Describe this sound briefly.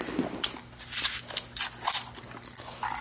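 Crunching and chewing noises, many short crackly bites, as the shark hand puppet eats red peppers.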